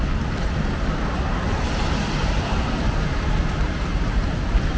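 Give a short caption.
Rainy city street ambience: a steady wash of rain and road traffic noise, with no single event standing out.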